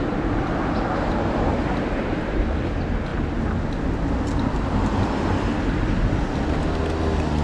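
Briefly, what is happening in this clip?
Street traffic: cars running along the road, with wind noise on the microphone.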